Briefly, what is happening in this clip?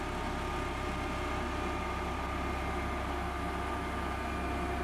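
Diesel engine of a LiuGong 6122E single-drum road roller running steadily: a constant low engine drone that does not change in pace.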